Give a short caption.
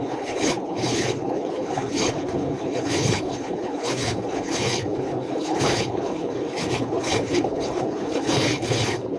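Starter motor cranking an engine over on its flex-plate ring gear without it firing: a continuous rasping, grinding noise that pulses unevenly.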